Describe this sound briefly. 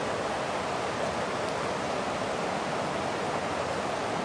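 Fast-flowing river water rushing steadily over a shallow riffle.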